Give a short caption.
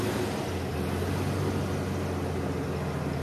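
Airboat engine and propeller running steadily as the boat travels, a loud, even low drone with rushing noise over it.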